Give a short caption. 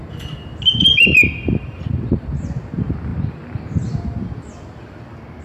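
Sooty-headed bulbul (kutilang) calling.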